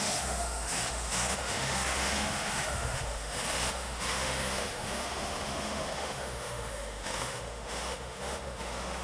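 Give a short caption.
Turbocharged Zetor tractor diesel engine revving up and down under load, with a high turbo whistle rising and falling with each rev.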